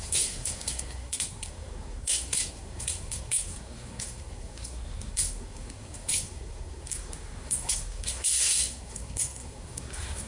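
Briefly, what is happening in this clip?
Scissors snipping and the packet's wrapping crackling as a small skincare packet is cut open by hand: irregular sharp clicks and rustles.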